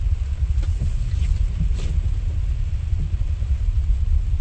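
Cabin noise of an electric Tesla Model X in heavy rain: a steady low rumble of rain and road, with a few faint ticks about one and two seconds in.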